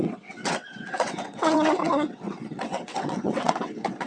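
Hard plastic clicking and knocking as a stacked plastic vegetable container is handled and its lid turned. About one and a half seconds in, a short pitched squeal lasts about half a second.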